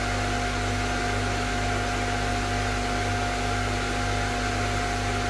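Steady electrical hum and whirring noise from car-audio amplifier test-bench equipment running under a sine-wave load, with several constant tones over an even wash of noise.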